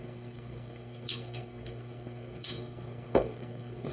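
Lips smacking and popping after a spoonful of supplement: a few short wet pops, the loudest a little past halfway, then a dull knock near the end.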